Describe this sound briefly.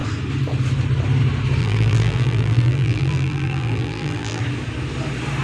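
Industrial sewing machine motor running with a steady hum.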